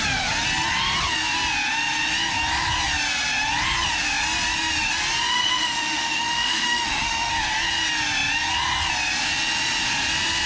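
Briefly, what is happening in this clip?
The brushless motors and ducted propellers of a GEPRC Cinelog35 6S cinewhoop FPV drone, heard from its onboard camera, whining steadily as it flies. The pitch wavers up and down with the throttle.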